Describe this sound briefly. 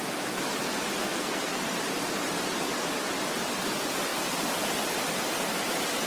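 Shallow rocky stream running over stones: a steady, even rush of water.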